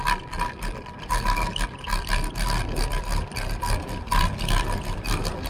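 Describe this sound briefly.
Wind rushing over the microphone and the tyre rumble of a road bike descending at speed, with frequent clicks and rattles as it runs over rough, patched asphalt.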